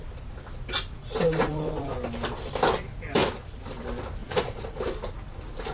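Clicks and knocks of hard items being handled and packed into a case, the loudest a sharp knock about three seconds in, with a brief low hum of a voice around a second in.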